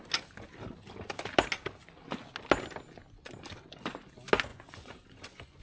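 Irregular sharp clacks of rock on rock, several loud ones about a second apart with fainter ones between, as stones are set into a dry-stone retaining wall.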